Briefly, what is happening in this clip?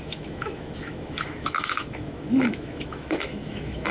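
Chewing crispy fried fish: scattered small crunches and mouth clicks.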